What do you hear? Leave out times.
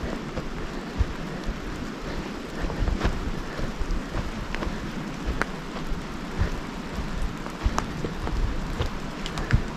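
Steady rain falling.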